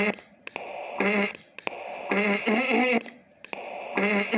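A recorded voice played back through the ISD1820 voice record/playback module's small speaker: short, tinny bursts of speech over a steady hiss, with sharp clicks between them.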